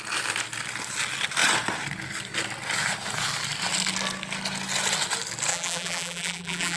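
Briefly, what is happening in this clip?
Plastic wrapping crinkling and rustling as a folded umbrella fish trap is unwrapped and handled. There are several sharp cracks.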